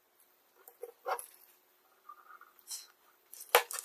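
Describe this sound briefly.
Light metallic clicks and rattles from a metal helping-hands soldering stand being handled and repositioned, its jointed arms and alligator clips knocking together, in irregular clusters with short pauses between them.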